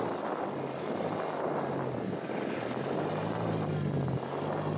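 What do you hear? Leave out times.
Rock crawler buggy's engine revving in repeated bursts, rising and falling, as it pulls itself up a steep rock ledge.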